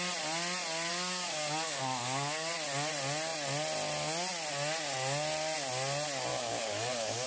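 Stihl two-stroke chainsaw cutting through a large log, its engine pitch swinging up and down about twice a second under load, and swinging faster near the end.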